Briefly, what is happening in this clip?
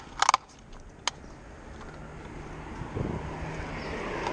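A car driving past.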